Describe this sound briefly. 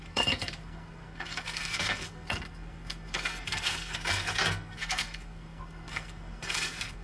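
Dishes and utensils clinking and scraping.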